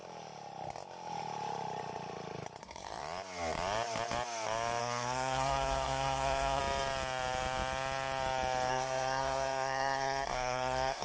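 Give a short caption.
Stihl 070 two-stroke chainsaw ripping a mahogany log lengthwise into boards, freehand.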